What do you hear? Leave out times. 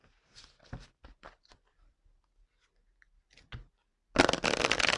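A deck of tarot cards being shuffled by hand.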